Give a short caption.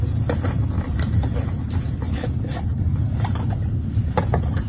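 Light handling sounds of PVC pipe priming.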